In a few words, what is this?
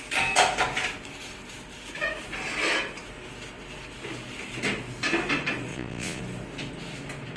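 wiping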